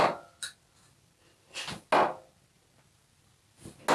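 Steel-tip darts thudding into a wall-mounted dartboard: two sharp single hits about two seconds apart, with a third landing right at the end.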